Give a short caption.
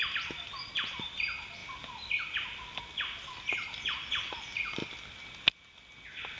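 Rainforest birds calling: a busy run of short chirps and quick falling whistles over a steady high background hum.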